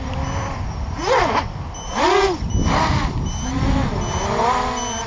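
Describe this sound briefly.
Racing quadcopter's four brushless T-Motor MN2206 motors spinning HQ 6045 props, whining and gliding up and down in pitch as the throttle changes, with several sharp swells as it punches or passes close by.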